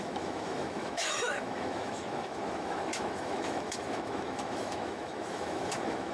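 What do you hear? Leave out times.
Steady rolling rumble of a Eurostar Italia train heard from inside the passenger carriage while it runs at speed.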